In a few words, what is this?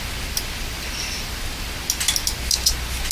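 computer mouse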